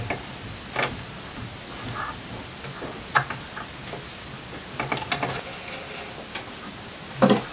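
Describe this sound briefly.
Hands threading a sewing machine: irregular small clicks and ticks from the machine's parts, with soft rustling of thread being drawn through the needle.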